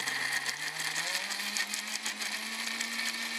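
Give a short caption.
IDEALIFE IL-220a electric blender running at its fastest speed, chopping red chillies and a little water into a smooth paste.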